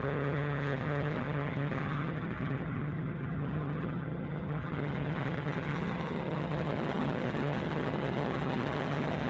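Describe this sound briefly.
A pack of pro stock race cars running laps together.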